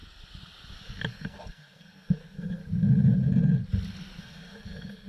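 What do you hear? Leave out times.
Rubbing, knocks and clicks of a GoPro in its housing on a fishing line, with wind on the microphone. A louder stretch of rushing and clatter follows as it goes into the sea.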